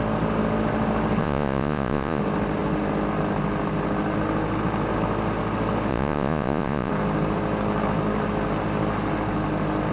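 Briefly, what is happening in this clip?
Light aircraft's carburetted piston engine and propeller held at about 1700 rpm for the pre-takeoff run-up, heard from inside the cockpit: a steady engine drone.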